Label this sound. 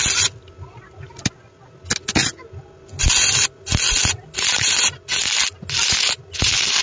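arc welder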